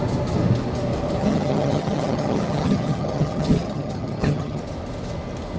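Diesel locomotive running as it pulls away down the track, its engine drone fading, with wheels clicking over rail joints and a sharper clack about four seconds in.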